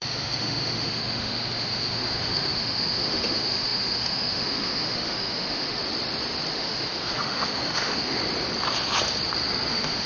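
Forest insects trilling, one steady unbroken high-pitched drone, which comes in after a brief dropout just after the start. A few short rustles or footsteps near the end.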